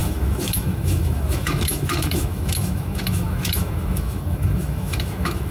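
Irregular small clicks and taps of a screwdriver and fingers working on a washing machine's plastic drain pump housing, over a low steady rumble.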